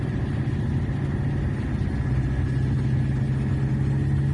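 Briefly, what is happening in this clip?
Peugeot XD3 four-cylinder diesel engine of a Peugeot 404 pickup running steadily at road speed, heard from inside the cab with tyre and road noise. Its note shifts a little in pitch, and there is a single sharp click late on.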